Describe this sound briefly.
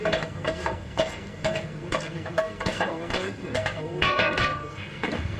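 Metal spatulas clanging and scraping on a flat metal griddle in a quick, irregular rhythm as chicken and onions are chopped and tossed, over the steady sizzle of frying.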